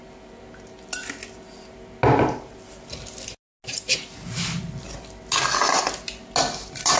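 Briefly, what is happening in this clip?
A metal spoon stirring chicken pieces in an oily herb marinade in a stainless steel bowl: irregular scrapes, clinks and wet squishing.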